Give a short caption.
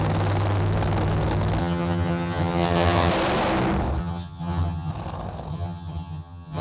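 Two nitro Funny Cars' supercharged nitromethane V8s idle with a steady, heavy drone at the starting line.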